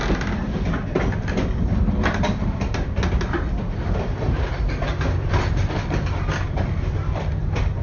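Railway passenger coach rolling along the track, heard in the vestibule between cars: a steady low rumble with irregular clacks and rattles of the wheels and the coupling and gangway gear.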